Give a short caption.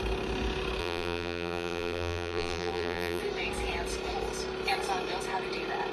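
A steady machine hum with a constant tone and a low rumble, with faint, indistinct speech at times.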